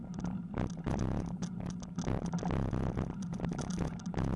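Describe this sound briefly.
Ride noise from a camera on a moving bicycle: wind buffeting the microphone as a steady low rumble, with irregular knocks and rattles as the bike rolls over a bumpy, cracked path.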